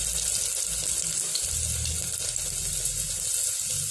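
Ginger pieces frying in hot mustard oil in a pressure cooker: a steady sizzle with scattered small pops and crackles.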